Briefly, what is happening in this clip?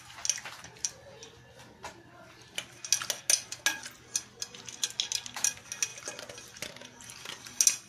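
A dog crunching dry kibble from an aluminium pot, with quick irregular clicks and clinks as pellets and its muzzle knock the metal.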